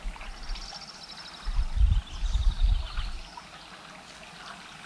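Wind gusting on the camera microphone, two stretches of deep rumble in the first half, over the faint wash of the river. A small bird trills rapidly and high in the background during the first couple of seconds.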